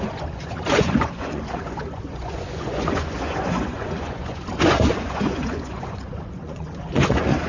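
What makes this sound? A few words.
water waves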